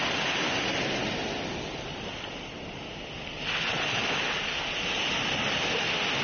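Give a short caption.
Small sea waves breaking and washing up onto a sandy beach.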